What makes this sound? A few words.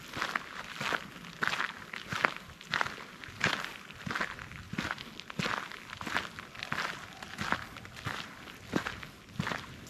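footsteps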